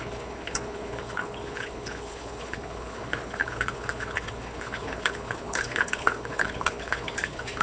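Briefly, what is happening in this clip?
Brewed coffee dripping from a flannel filter into a glass server as the coffee bed drains between pours.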